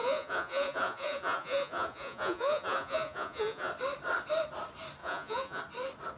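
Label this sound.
breathing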